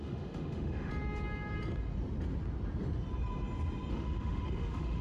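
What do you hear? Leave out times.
R142/R142A subway train running through the station, growing louder as it comes closer, with a steady high whine and rapid clacking of wheels over rail joints.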